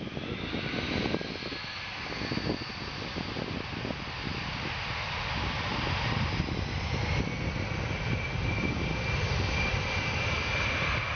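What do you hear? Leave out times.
Boeing C-17 Globemaster III's four turbofan jet engines running loud, a deep rumble under a high whine.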